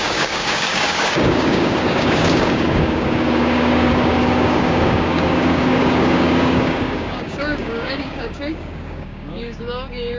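Unimog truck's diesel engine and dirt-road noise heard from inside the cab while driving, first with jolting rattles and then as a loud steady drone with a low hum. Near the end it grows quieter as the truck slows, with voices over it.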